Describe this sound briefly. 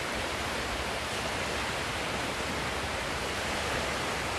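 Steady, even rushing of sea surf, without single waves standing out.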